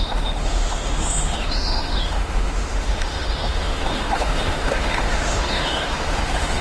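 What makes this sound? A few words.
birds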